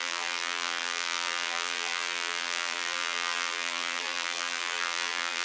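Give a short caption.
A shower running.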